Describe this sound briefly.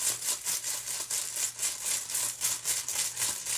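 Rune tiles being stirred and rattled inside a cloth bag before one is drawn.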